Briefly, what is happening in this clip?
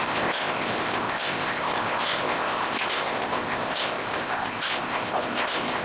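Sawmill line shaft running under steam power.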